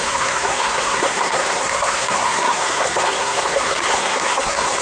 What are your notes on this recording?
On a short hike around the Mt Greylock Summit, I stopped at a little brook and made this recording, using my trusty Olympus LS-10S